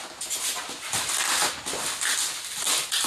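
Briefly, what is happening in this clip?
Plastic wrapping and polystyrene packing being handled while a flat-screen TV is unpacked.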